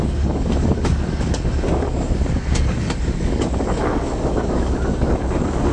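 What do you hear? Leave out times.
Kangra Valley Railway narrow-gauge train running, heard from aboard: a steady rumble with irregular sharp clicks of the wheels over the rail joints.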